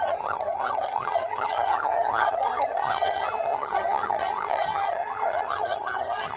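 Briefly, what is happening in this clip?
Several sirens sounding at once, a fast up-and-down yelp over a slower wail, amid crowd noise.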